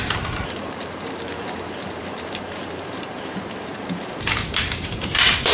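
Hand-held wheel pipe cutter turned round and round a 16 mm aluminium-layered PE-X pipe, giving faint light clicks, with a clatter of louder sharp clicks in the last second and a half.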